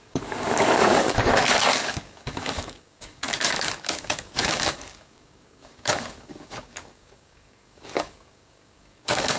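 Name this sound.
cereal pouring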